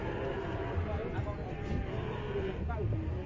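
Cattle mooing, with people talking in the background.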